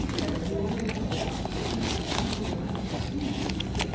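Indoor airport terminal ambience: a steady low hum with faint distant voices and scattered small clicks and rustles close to the microphone.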